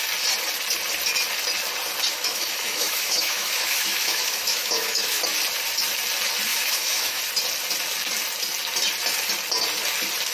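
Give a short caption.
Chopped onions and curry leaves sizzling in hot oil in an aluminium kadai, stirred with a metal spatula that clicks and scrapes against the pan.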